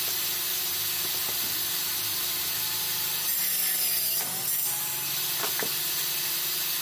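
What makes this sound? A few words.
table saw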